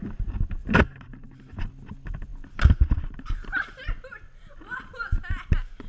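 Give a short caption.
Irregular thumps and knocks of someone moving fast on a wooden floor, with handling knocks from the plastic Nerf blaster.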